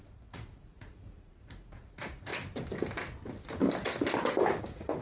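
Thin twigs rustling and scraping over a wooden floor as a kitten paws and drags them, with a few light taps at first and then a busy spell of rustling that is loudest past the middle and stops near the end.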